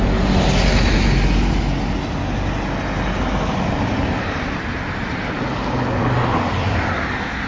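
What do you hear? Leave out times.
Road traffic: cars passing close by one after another over a steady low engine rumble, each one swelling up and fading away.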